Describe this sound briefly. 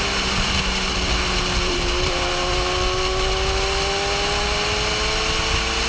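BMW S1000RR inline-four engine heard from the rider's seat at road speed, its pitch holding steady, dipping.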